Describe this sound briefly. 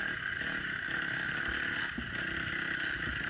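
Off-road motorcycle engine running on board while trail riding, rising and falling with the throttle over rough ground. There is clatter and an occasional knock from the bike over the bumps.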